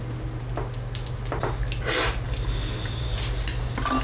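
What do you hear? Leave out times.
Drink sloshing in a plastic bottle that is shaken hard by hand with a palm over the open top, with the plastic crinkling and knocking. A few knocks come first.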